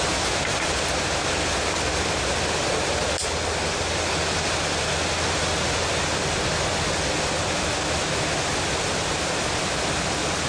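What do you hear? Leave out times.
Steady outdoor background hiss.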